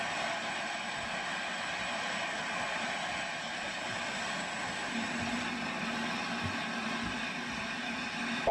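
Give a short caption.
A steady rushing noise.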